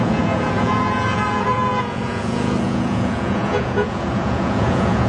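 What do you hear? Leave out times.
Steady road traffic passing close by.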